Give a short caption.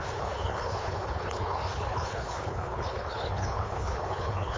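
Small birds chirping and calling in short, quick rising and falling notes, scattered through, over a steady rushing background. Footsteps crunch in dry leaf litter.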